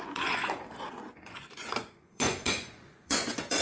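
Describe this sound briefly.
Metal ladle stirring and scraping around the inside of a metal pot of thickened tomato sauce, with clinks against the pot. It comes in four bouts of scraping separated by short pauses.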